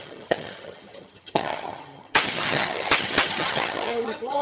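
Shotguns firing at clay targets: lighter reports in the first second and a half, then three louder shots between about two and a half and three and a half seconds in.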